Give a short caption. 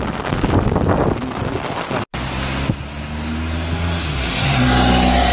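Heavy thunderstorm: a steady, loud downpour of rain with thunder.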